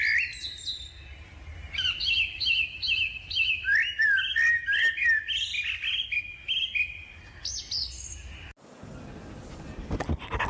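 A small flock of lovebirds chirping: short, shrill, rising calls repeated several times a second. Near the end the chirping stops, and a short burst of scraping and knocking follows.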